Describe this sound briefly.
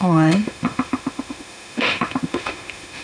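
Scissors and card stock handled on a tabletop: light ticks and taps.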